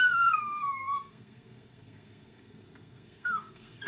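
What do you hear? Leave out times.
Cockapoo puppy whining and whimpering in a series of high, falling cries. There are short yips and a few longer drawn-out whines.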